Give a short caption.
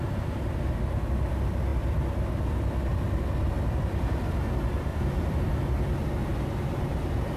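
Steady road noise heard from inside a moving vehicle's cabin.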